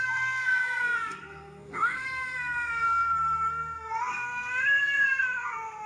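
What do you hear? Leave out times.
Cat yowling in a nose-to-nose standoff with another cat: long, drawn-out, wavering yowls.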